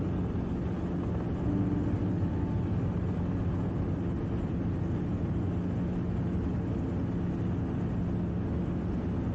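Helicopter running steadily: a constant engine and rotor drone with a steady low hum.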